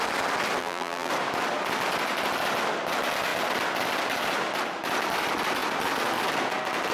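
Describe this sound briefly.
A continuous barrage of firecrackers and fireworks going off close by. The bangs come so thick that they run together into a dense, unbroken crackle at a steady, high level.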